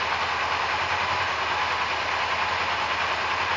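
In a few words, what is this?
motorcycle engine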